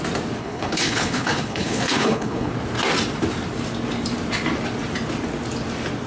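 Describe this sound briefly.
A cardboard Priority Mail box being torn open by hand at its tear strip: irregular crackling rips and rustles of cardboard.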